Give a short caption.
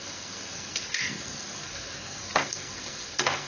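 Cut okra sizzling in hot oil in a kadai, with a few sharp clicks and scrapes of a spatula stirring it.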